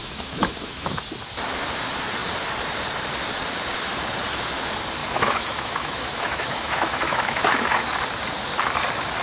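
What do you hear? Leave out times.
Steady rushing of running water.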